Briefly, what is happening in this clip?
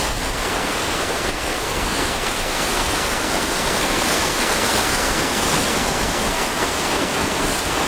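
Rough surf and choppy inlet water rushing and breaking, with wind buffeting the microphone throughout.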